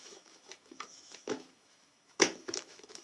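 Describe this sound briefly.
Hands squeezing and kneading soft slime, making irregular sharp wet pops and sticky clicks as the fingers press in and pull free.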